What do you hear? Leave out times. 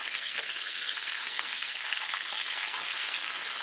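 Chicken thigh quarters shallow-frying in hot oil in a metal wok, sizzling steadily.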